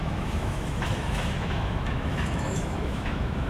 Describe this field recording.
soundscape within half circle of gropiushaus